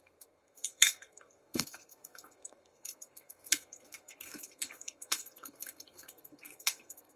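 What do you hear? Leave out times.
Thin disposable plastic water bottle crackling and clicking as it is gripped and drunk from, with several sharp snaps of the plastic among many small crackles.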